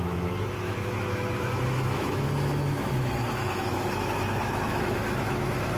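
City bus driving past and away along a wet street: its engine running and its tyres hissing on the rain-soaked road.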